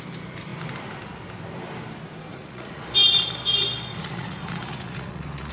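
Cling film being peeled off a plastic takeaway container, with two short crinkling rips a little past halfway, over a steady low hum.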